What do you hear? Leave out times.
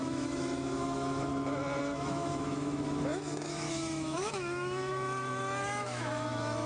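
Motorcycle engine heard from on board while riding, holding steady cruising revs with a few small rises and dips, over wind rush.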